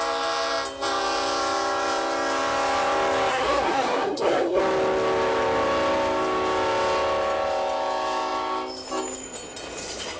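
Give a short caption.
Diesel locomotive's air horn sounding three long blasts, each with several notes together and separated by brief breaks.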